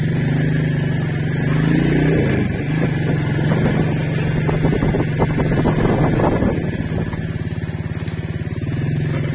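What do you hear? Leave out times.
Motorcycle engine running steadily as it rides along a gravel road, the engine note swelling louder several times as the throttle opens, with a stretch of rougher noise early on.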